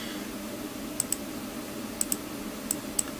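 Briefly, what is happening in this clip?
Computer mouse clicking several times, mostly in quick pairs like double-clicks, faint over a steady low hum.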